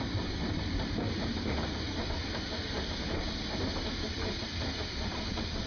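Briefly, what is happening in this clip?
Narrow-gauge steam locomotive hissing steam.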